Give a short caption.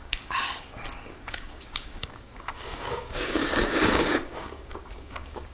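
A person eating noodles and fatty pork up close.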